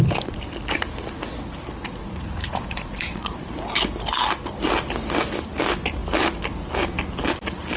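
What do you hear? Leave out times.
Close-miked mukbang eating sounds: chewing and biting food, with irregular wet mouth clicks and smacks.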